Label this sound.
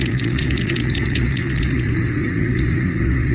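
crab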